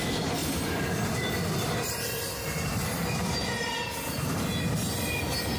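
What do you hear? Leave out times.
Freight train of autorack cars rolling past close by: a steady, loud rumble of steel wheels on rail, with thin high wheel squeal coming and going.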